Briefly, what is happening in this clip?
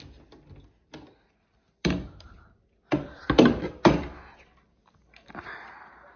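Ceiling smoke detector sounding its high-pitched test alarm as its button is pressed with a pole.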